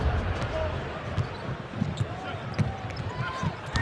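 A basketball being dribbled on a hardwood court, with a few short squeaks of sneakers, over a low arena crowd murmur.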